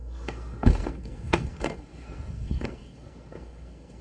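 A sliding glass door and its screen door being pulled open: a series of knocks and rattles from the frames, the loudest about a second in.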